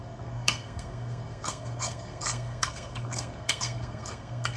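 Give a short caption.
Close-miked chewing of chicken wing meat, with wet mouth smacks and clicks scattered irregularly throughout.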